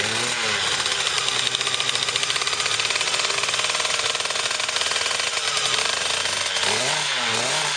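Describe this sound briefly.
A small petrol generator runs steadily.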